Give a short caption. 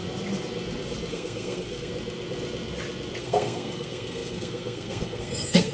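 Steady electric hum of running appliances.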